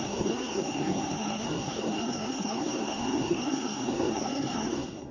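Steady jet-turbine whine: several high steady tones over a dense rumble. It cuts off suddenly about four and a half seconds in, leaving a much quieter background.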